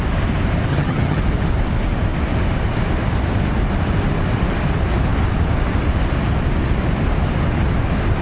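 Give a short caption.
Strong wind buffeting the microphone with a steady low rumble, over heavy storm surf breaking on a rocky shore.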